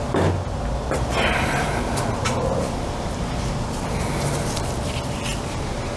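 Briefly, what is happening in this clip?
Gloved hands handling things on a plastic tote lid.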